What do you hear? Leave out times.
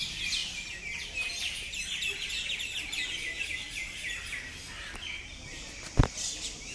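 Birds chirping and twittering throughout.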